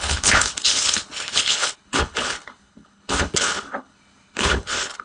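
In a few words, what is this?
onion skin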